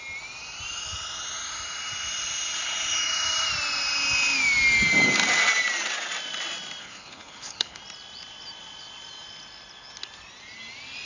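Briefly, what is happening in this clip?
Twin 80 mm electric ducted fans of a Freewing A-10 RC jet whining.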